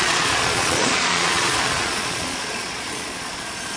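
1996 GMC truck engine blipped by hand at the throttle, rising in the first second or two and settling back toward idle near the end. It runs smoothly without jumping, its distributor cap freshly cleaned of crust.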